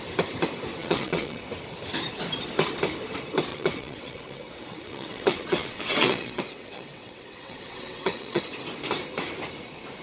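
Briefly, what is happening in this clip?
JR Freight EF510 'Red Thunder' electric locomotive approaching and passing at speed.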